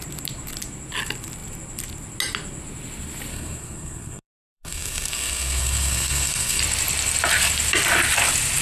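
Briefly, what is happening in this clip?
A metal spoon stirring mashed potato in a glass bowl, with scattered sharp clinks of the spoon against the glass.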